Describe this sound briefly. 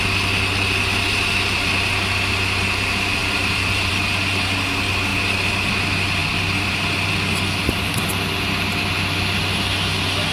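Class 172 diesel multiple unit's underfloor diesel engines running steadily at the platform.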